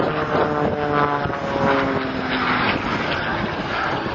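Propeller-driven aerobatic aircraft engine droning overhead, its pitch shifting in steps as it manoeuvres, with some wind noise on the microphone.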